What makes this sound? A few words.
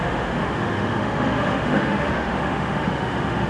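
train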